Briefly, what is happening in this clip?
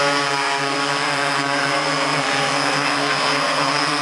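MikroKopter hexacopter's six motors and propellers heard from the camera on board, a steady hum of several tones at once.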